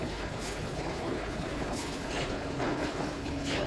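Water splashing and dripping as a chrome-finished metal mudguard is wiped and rinsed over a tank, in a few short swishes, over a steady workshop machine drone; a low steady hum comes in about two seconds in.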